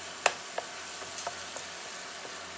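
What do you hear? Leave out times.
Broccoli florets and chopped garlic sizzling in a stainless steel frying pan as a wooden spatula stirs them, with a few sharp clicks of the spatula against the pan.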